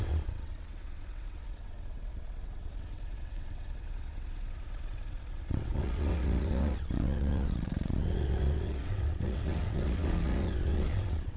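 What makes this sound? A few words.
motorcycle engine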